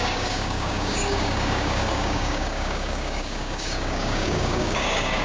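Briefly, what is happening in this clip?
Mack MR front-loading garbage truck.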